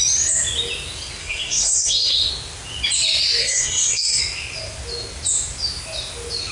Brajni, Kastav, Blackbirds-forest - Brajani, Kastav, Blackbirds-forest
Blackbirds, cuckoo, other birds
rec setup: X/Y Sennheiser mics via Marantz professional solid state recorder PMD660 @ 48000KHz, 16Bit